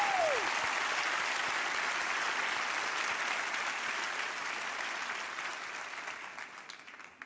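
A large audience applauding, with one cheer from the crowd gliding down in pitch just after the start. The clapping dies away near the end.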